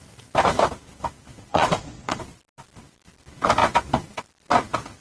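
A few faint short clicks and rubs of fingers at an RC crawler wheel, screwing the wheel nut onto its hex by hand; otherwise near silence.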